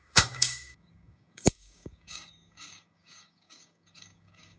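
A .22 Daystate Wolverine R PCP air rifle fires with a sharp crack and a quick second snap, and a second sharp crack follows about a second later. Then a run of metallic clinks, about two a second and fading, comes from the hanging steel plates of a swinging target.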